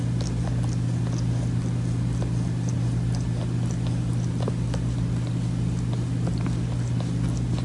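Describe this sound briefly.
Calico mother cat licking her newborn kitten clean: soft, scattered wet clicks of her tongue.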